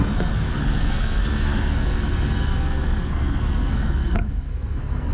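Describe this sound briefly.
1984 Dodge D50 pickup driving, heard from inside the cab.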